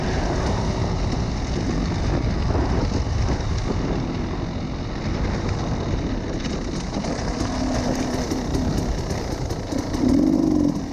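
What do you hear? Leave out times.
Enduro motorcycle engine under way off-road, its revs rising and falling as the throttle is opened and closed.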